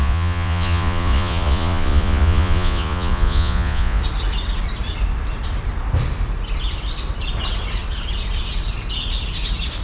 refrath, siegenstrasse, vogelbauer
morgens an grossvogelgehege nahe bahnstation, ein pkw startet und fährt vorbei, eine bahn fährt ein
soundmap nrw - social ambiences - sound in public spaces - in & outdoor nearfield recordings